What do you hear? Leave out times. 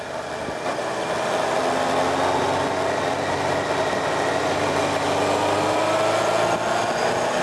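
Motorcycle engine accelerating hard.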